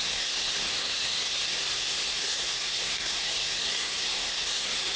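Cubed beef searing in foaming butter and canola oil in a pan, a steady sizzle. A single light click about three seconds in.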